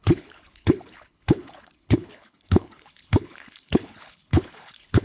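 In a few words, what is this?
knocking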